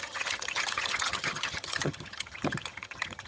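A round of applause from a group of people clapping, with scattered voices, and two louder thumps near the end.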